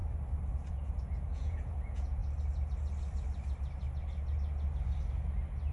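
Outdoor ambience: a steady low rumble with faint bird chirps over it, including a quick run of high chirps from about two and a half to four seconds in.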